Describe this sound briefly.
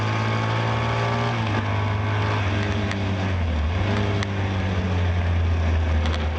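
1972 BMW R75/5 racing motorcycle's 750 cc air-cooled flat-twin engine at racing speed, heard from the bike itself.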